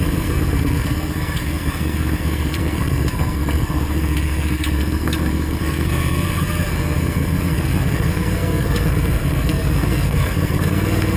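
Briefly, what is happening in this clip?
Motorcycle engine running steadily at low speed on a dirt road, heard from a helmet-mounted camera, with a dense low rumble.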